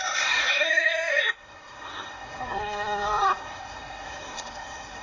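Hens calling: a loud, drawn-out squawk in the first second and a half that holds its pitch and then drops away, followed by a shorter, quieter call about three seconds in.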